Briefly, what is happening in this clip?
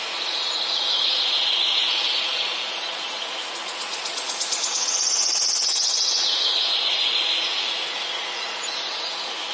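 Outdoor ambience.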